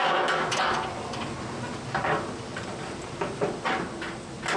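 Metal roofing sheets clattering and flexing with a wobbling ring as they are handled on the roof, in several loud rattles: the loudest right at the start and another near the end.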